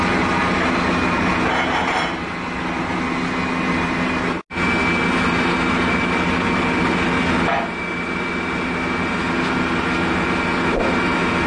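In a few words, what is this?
machine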